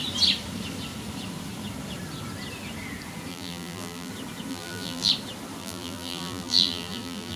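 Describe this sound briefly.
Small birds chirping outdoors in scattered short, high calls.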